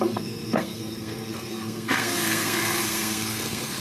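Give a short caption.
Pine blocks knocked down on a wooden workbench a few times, with a low steady hum underneath.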